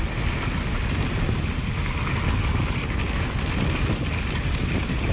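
Heavy wind buffeting on the microphone of a camera riding on a mountain bike moving along a dirt road, a steady rumble with no letup.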